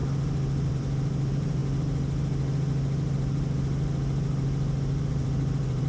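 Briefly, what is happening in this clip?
Tour helicopter running at a steady, unchanging drone, dominated by a strong low hum with fainter steady tones above it.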